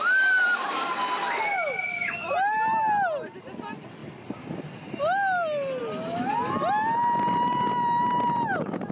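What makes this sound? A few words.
screaming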